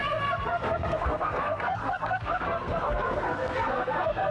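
Several people laughing together, their voices overlapping in continuous hearty laughter.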